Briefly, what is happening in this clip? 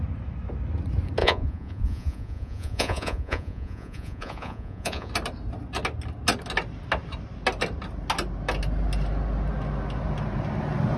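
Irregular metallic clicks and knocks of hand tools and screws being worked while the step's mounting bolts are fitted.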